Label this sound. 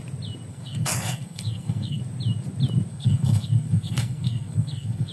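animal call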